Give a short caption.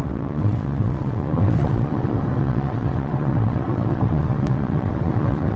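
Car driving at highway speed, heard from inside the cabin: a steady low rumble of tyre and engine noise.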